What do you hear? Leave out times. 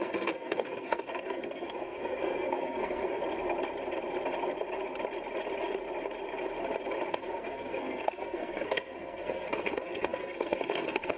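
Hay rake rattling and clattering steadily as it is pulled through the field, its tines and frame shaking as it rakes hay.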